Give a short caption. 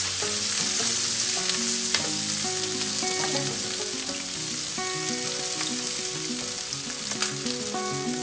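Chopped onion, garlic, almonds, capsicum and ginger sizzling in hot ghee in a non-stick frying pan, stirred with a spatula, with a steady hiss and small scraping clicks.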